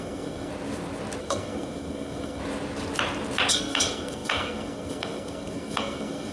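Chef's knife dicing an onion on a wooden cutting board: about ten sharp knocks of the blade on the board, spaced unevenly and most from about two and a half seconds in. Under them runs the steady hum of a range hood fan.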